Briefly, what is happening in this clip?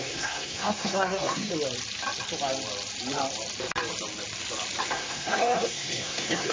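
Fillets sizzling as they fry in hot oil in a stainless steel frying pan, a steady hiss, with a few sharp clicks of metal tongs against the pan.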